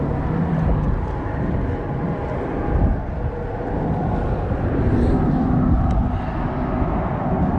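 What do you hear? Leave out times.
Steady outdoor rumble and hiss, like wind buffeting the microphone.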